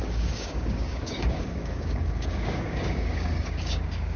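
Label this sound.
pickup truck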